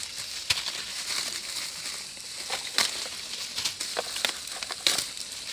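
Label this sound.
rustling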